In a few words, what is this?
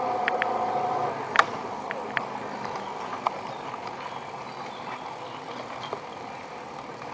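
electric bicycle motor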